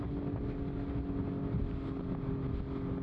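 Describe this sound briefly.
Outboard motor of a small speedboat running at speed, a steady drone that eases slightly lower in pitch, over the rush of water along the hull.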